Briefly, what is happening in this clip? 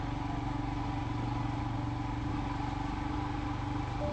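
Motorcycle engine running at a steady pace while riding, a constant low hum with no revving.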